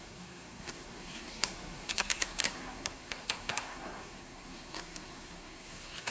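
Light, irregular tapping clicks on a hard object, mostly single taps with a quick run of about six just over one and a half seconds in.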